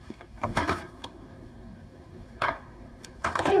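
A few short plastic clicks and knocks from buttons being pressed on a portable CD boombox with a hard plastic action figure, spread out with quiet between them.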